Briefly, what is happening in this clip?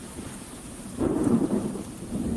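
Heavy thunderstorm: steady downpour of rain with repeated rolling thunder.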